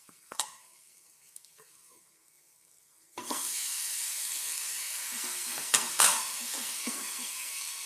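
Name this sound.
frying meat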